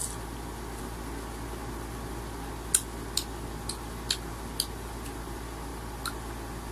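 Eating crisp unripe green mango: a handful of short, sharp crunches and clicks, bunched mostly about three to five seconds in, over a steady background hiss.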